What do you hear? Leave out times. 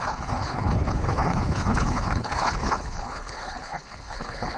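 Mountain bike rolling fast down a dirt trail: tyres running over packed dirt and dry leaves, with many sharp rattles and knocks from the bike over the bumps, over a steady low rush.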